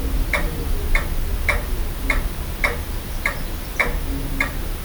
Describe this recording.
front room ambience ... recorded with olympus ls 14 integral mics ... ticking of a wall mounted pendulum clock ... my last visit to what was our family home ... my brother and myself had spent sometime together clearing the remnants ... here's to jack and babs ... no sadness in our memories of you ... bless you folks ...